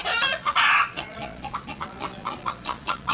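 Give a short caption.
Indian country hen (natu kodi) cackling.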